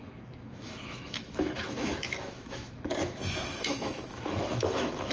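Handling noise as an AK rifle is set down into a cardboard box lined with egg-crate foam: irregular rubbing and soft knocks against the foam and cardboard, starting about a second in with a sharper knock.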